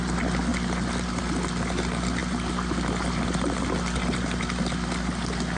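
Airlift compost tea brewer running just after switch-on: water and air gushing from the PVC return pipe into the bucket, splashing and bubbling steadily with many small bubble pops, before the vortex has formed. A steady low hum from the electric air pump driving it runs underneath.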